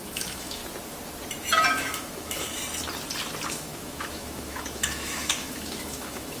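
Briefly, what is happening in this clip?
Close-up eating sounds: wet chewing and slurping of creamy pasta, broken by many small sharp clicks and scrapes as a fork and a wooden spoon work the noodles in an enamelled pot.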